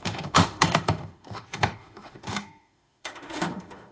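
Key turning in the reset lock of an ADT EG10L fire alarm pull station, with the station's mechanism resetting: a series of sharp clicks and thunks, several close together about half a second to a second in.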